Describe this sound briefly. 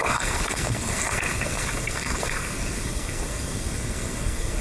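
Small sea waves washing onto a sandy beach.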